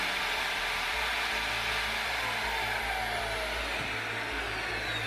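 Parkside PFMR 1600 B2 corded paddle mixer running at speed with no load, a loud motor and gear whine. Over the second half the whine falls steadily in pitch as the motor slows down.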